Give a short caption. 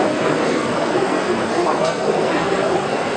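Steady crowd babble, many people talking at once, over a wood lathe turning a large bowl blank as a gouge cuts into it.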